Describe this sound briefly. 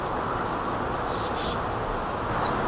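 Birds calling over a steady outdoor background hiss: a handful of short harsh calls scattered through, and a few faint high-pitched chirps.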